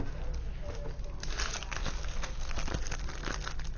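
Clear plastic packaging crinkling as it is picked up and handled, with small crackles and clicks. It is light at first and turns dense about one and a half seconds in.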